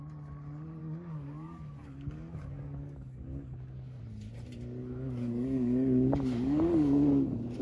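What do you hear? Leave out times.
Class 11 VW Beetle desert race car's air-cooled flat-four engine revving as the car passes, its pitch rising and falling again and again with the throttle.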